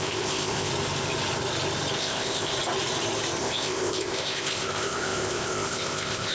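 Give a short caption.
Egg frying in a steel wok over an LPG gas burner.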